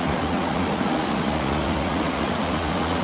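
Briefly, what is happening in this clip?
The firebox of a firewood kiln burning with a loud, steady rushing noise.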